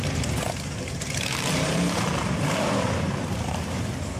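Large touring motorcycles riding slowly past in a line, a steady low engine rumble that swells as one passes close about two seconds in.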